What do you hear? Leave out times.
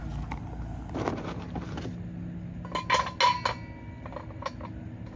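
Charcoal briquettes clinking against each other and the metal bowl of a small portable charcoal grill as they are arranged by hand: a short rustle first.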